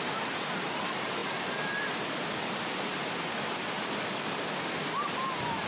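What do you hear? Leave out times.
Cusarare Falls pouring down its rock face and splashing onto the rocks below: a steady, unbroken rush of falling water.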